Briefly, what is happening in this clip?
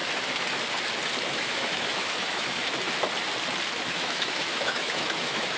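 Heavy hail falling: a steady, dense clatter of countless hailstones from marble to ping-pong-ball size, with a few sharper single hits standing out.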